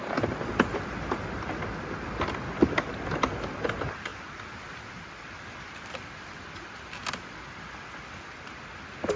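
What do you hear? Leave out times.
Scattered clicks and knocks of a hardshell rooftop tent being unlatched and opened.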